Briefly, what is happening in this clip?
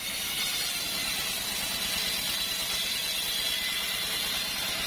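Engine-driven mobile band sawmill running steadily, its band blade cutting lengthwise through a log of very hard acacia wood under heavy load.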